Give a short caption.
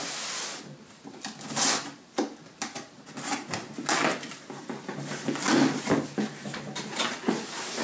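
Cardboard shipping box being opened by hand: flaps rubbing and scraping.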